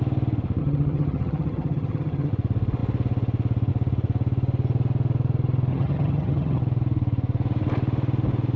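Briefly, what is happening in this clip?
Motorcycle engine running at a nearly steady pitch while riding, with a short knock now and then.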